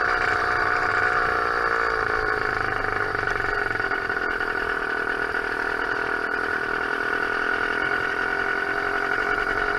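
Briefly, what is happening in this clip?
Zeda 80 two-stroke motorized-bicycle engine with a Thunder muffler, running while riding. Its pitch rises and eases off several times as the throttle is opened and closed.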